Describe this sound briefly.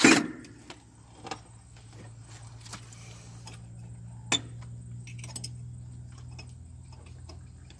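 Cordless drill drilling into a plastered wall.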